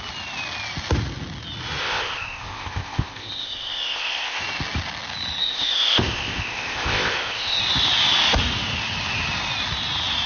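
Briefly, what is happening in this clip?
Aerial firework shells bursting at a distance.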